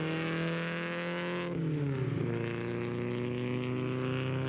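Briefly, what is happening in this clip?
Racing car engines running hard as the cars drive through the course.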